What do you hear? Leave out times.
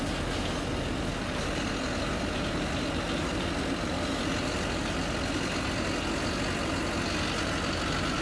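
A cargo truck's engine running steadily as the empty truck drives over a rough dirt track, with light clicks and rattles from the body and bed.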